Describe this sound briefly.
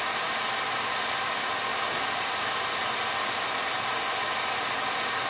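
8mm film projector running: a steady whirring hiss with constant humming tones over it, unchanged throughout.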